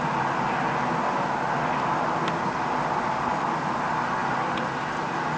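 Steady outdoor background noise, with a fast, high, evenly pulsing trill and a few faint ticks.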